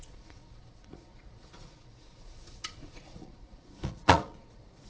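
Light clicks and handling noise, then a loud metallic clank with a short ring about four seconds in, as the round chamber door of an OCA bubble-remover machine is shut and latched with its handle.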